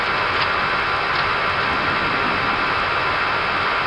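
Steady rushing noise of an Airbus A320 flight deck in climb, the even hiss of airflow and air conditioning, with two faint clicks in the first second and a half.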